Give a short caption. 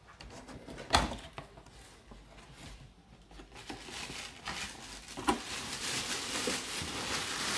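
Cardboard replica-helmet box being handled: rustling and crinkling.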